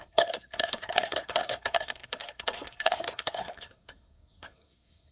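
A thin metal rod stirring liquid in a plastic backpack-sprayer tank: quick, irregular clinks and scrapes against the tank wall for about four seconds, then it stops. A brief hiss just before the end.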